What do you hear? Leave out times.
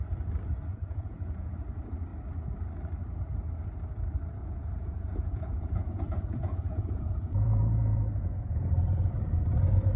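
JCB 3DX backhoe loader's four-cylinder diesel engine running steadily as the machine drives along a dirt track.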